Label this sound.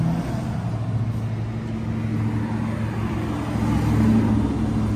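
bus engine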